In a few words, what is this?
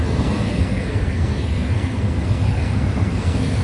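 freight train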